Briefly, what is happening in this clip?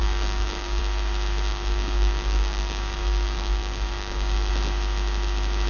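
Steady low electrical hum with a fainter, higher steady tone above it, unchanging: background noise in the recording while no one speaks.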